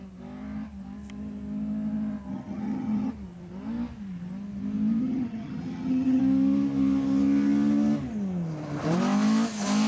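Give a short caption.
Toyota Celica RA40 rally car driven hard.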